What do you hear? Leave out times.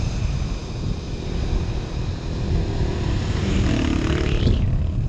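Honda PCX scooter's single-cylinder engine running at road speed.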